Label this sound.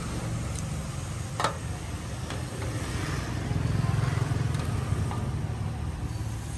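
motorbike engine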